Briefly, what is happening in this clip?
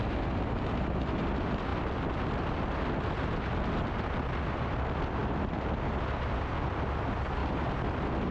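Motorcycle on the move, its engine and road noise buried under steady wind buffeting on the microphone.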